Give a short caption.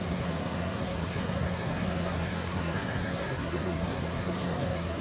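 PESA diesel railcar's engines running with a steady low drone as the train comes in and stands at the platform.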